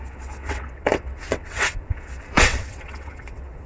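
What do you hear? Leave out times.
A machete chopping into the plastic case of an old lead-acid car battery. A quick run of light knocks comes first.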